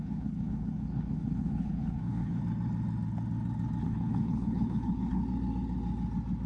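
Ford Mustang GT V8 idling with a steady, deep uneven burble, no revving. The tone shifts slightly a little under two seconds in.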